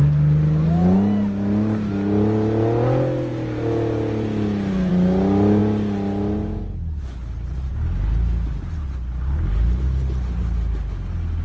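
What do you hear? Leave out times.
Modified Jeep's engine revving in repeated bursts, its pitch climbing and dropping again and again as it crawls up a rock ledge.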